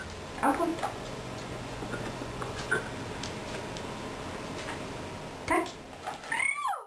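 A dog-training clicker clicking several times, a few seconds apart, while a husky works with a toy. Near the end the husky gives a short high whine that falls in pitch, and then the sound cuts off.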